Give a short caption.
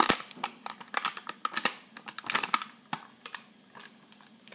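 A spoon tapping and scraping against a stainless steel mixing bowl as dollops of mascarpone are dropped onto whisked egg whites: a run of irregular light clicks and scrapes.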